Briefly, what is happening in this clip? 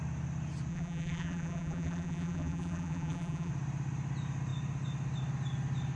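A steady low motor hum with a fast, even pulse.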